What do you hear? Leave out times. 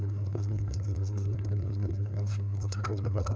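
Fingers scraping and wiping food off a stainless steel plate.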